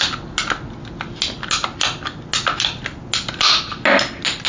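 Handheld PVC pipe cutter squeezed through half-inch PVC pipe: a quick series of sharp clicks, about three a second, with a couple of louder snaps near the end as the cut goes through.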